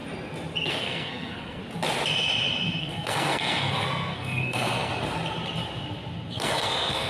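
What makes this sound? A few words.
badminton racket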